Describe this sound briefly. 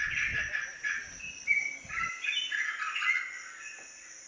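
Birds chirping and calling in a dense, continuous chatter of quick high notes.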